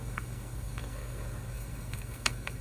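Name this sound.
paintbrush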